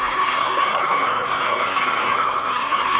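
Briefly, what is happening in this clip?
B-52 Stratofortress bombers taxiing, their turbofan engines giving a steady high whine over a rushing noise.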